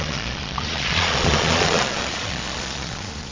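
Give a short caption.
Waves washing up on the shore, three swells of surf rising and falling.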